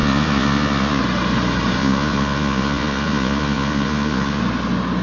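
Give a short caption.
JCB 3DX backhoe loader's diesel engine running under load as it pushes soil with its front bucket, the revs rising and falling a few times.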